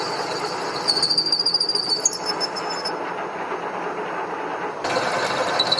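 Horizontal boring mill cutting steel: a steady mechanical noise of the spindle and tool at work, with a rapid rattle and a high whine about a second in and again near the end. The sound changes abruptly twice.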